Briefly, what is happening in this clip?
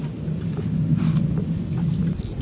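Seasoning granules rattling in a shaker can as it is shaken over a fishing lure.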